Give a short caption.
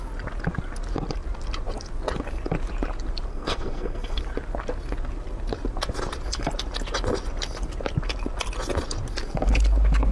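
Close-miked eating: chewing and biting of soft, sauce-coated food, with many short, irregular wet mouth clicks and smacks. A steady low hum runs underneath.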